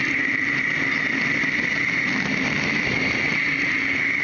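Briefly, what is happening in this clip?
Wind rushing over an action camera's microphone on a fast bicycle descent, a loud steady rush with a constant whistling tone.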